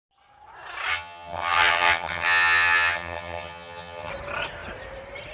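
Animal calls: a few loud, harsh cries with pitched notes between about a half and two and a half seconds in, then quieter calls that fade toward the end.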